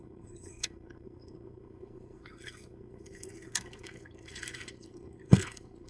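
A small fish splashing as it is reeled to the surface and lifted out of the water, with a few sharp clicks. A loud knock on the boat about five and a half seconds in as the fish swings in against it.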